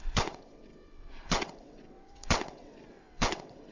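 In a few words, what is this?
pistol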